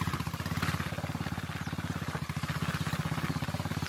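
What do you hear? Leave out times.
Motorcycle engine running steadily under way, heard from the rider's own bike.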